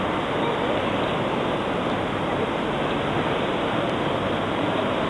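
Steady, even rushing background noise around a running model railway layout, with no single sound standing out.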